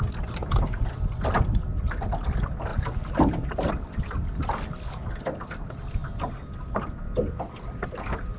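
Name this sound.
wind and waves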